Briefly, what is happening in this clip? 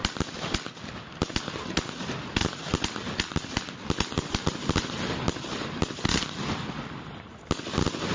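Funke Azul 100-shot fireworks cake firing in rapid succession.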